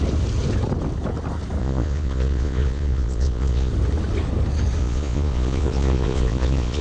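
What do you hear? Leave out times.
Sportfishing boat's diesel engine running steadily under way, a deep even drone, with a few light clicks and knocks on board.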